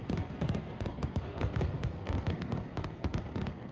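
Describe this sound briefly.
Kerala vedikkettu fireworks barrage.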